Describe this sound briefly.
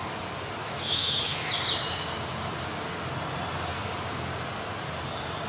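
Forest ambience: a steady, high insect drone.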